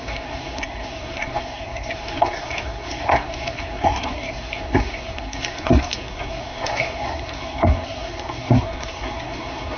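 Close-miked eating sounds: wet chewing and mouth noises, with about seven sharp smacks or clicks at irregular intervals of roughly a second.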